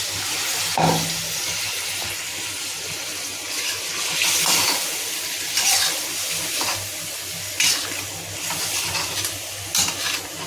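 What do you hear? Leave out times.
A perforated steel ladle stirring and scraping pea-and-masala gravy in a hot iron kadhai, clicking against the pan over a steady sizzle.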